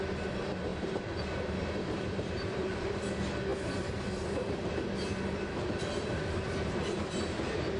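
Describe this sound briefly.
Freight train of grain hopper cars rolling past at close range: a continuous loud rumble of the cars, with wheels clacking over rail joints and some wheel squeal.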